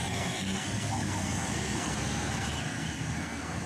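Voices over a loud, steady background noise.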